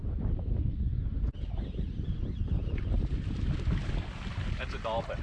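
Wind buffeting the microphone in the open air over the water: a constant low, gusty rumble.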